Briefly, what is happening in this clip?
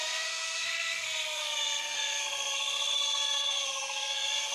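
Electric rotary polisher with a foam pad buffing a soft plexiglass window with compound to cut out sanding marks.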